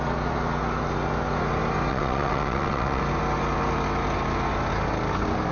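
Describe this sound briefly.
The engine of a high-pressure drain-jetting machine starting.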